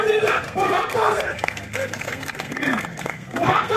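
A man's voice making a speech into a handheld microphone, amplified over a loudspeaker.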